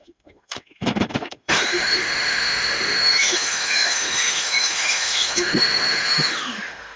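Table saw built into a workbench cutting a large sheet of board. A loud steady high whine comes in abruptly about two seconds in and winds down with falling pitch near the end as the motor stops, with knocks of the board being handled just before.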